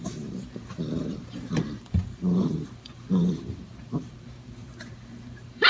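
Five-week-old European basset hound puppies play-fighting: a few short, low puppy growls about a second apart, then a sudden loud, sharp cry near the end.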